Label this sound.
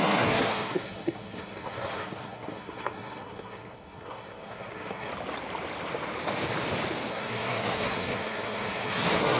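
ocean waves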